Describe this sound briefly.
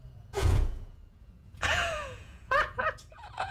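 Fire-breathing.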